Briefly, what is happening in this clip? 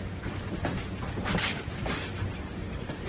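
Passenger train rolling along the track, heard from the side of a car: a steady low rumble with irregular sharp clacks and clunks from the wheels and trucks running over the rails.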